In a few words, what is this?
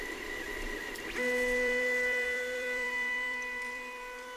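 3D printer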